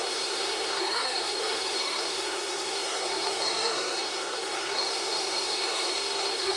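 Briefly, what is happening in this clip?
Shapeoko CNC router's spindle running with a steady high whine as a 6 mm single-flute end mill cuts a profile in aluminium plate.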